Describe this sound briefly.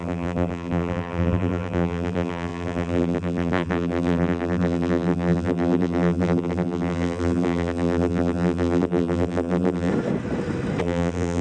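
Volvo L70D wheel loader's diesel engine working under load as the bucket pushes into a sludge pile and lifts.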